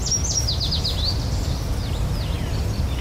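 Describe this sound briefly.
Small songbirds singing, with repeated rapid trilled phrases coming and going, over a low steady rumble.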